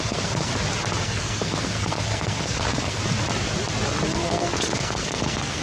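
Light rain falling on foliage: a steady faint hiss with scattered drops ticking on the leaves. A short, faint pitched call sounds about four seconds in.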